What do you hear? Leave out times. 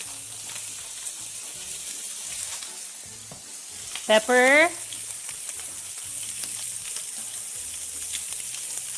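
Chicken breast fillets frying in melted butter and olive oil in a nonstick frying pan, with a steady high sizzle.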